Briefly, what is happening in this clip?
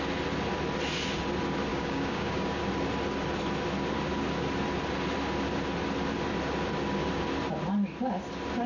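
Cabin noise of a New Flyer XN40 Xcelsior city bus under way, with the steady drone of its Cummins ISL-G inline-six natural-gas engine and a thin steady whine.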